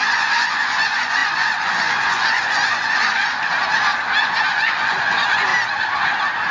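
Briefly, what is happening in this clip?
A huge flock of snow geese honking all at once.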